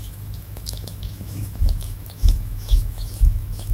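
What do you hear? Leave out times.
Sphynx cat making faint, irregular wet mouth clicks close to the microphone, over a low rustle of fabric or handling.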